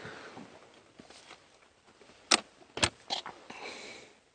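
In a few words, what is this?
camera shutter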